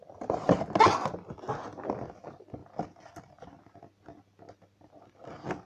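Cardboard and plastic toy packaging being handled: crackly rustling and scraping, loudest in the first two seconds, then scattered clicks and a short rustle near the end.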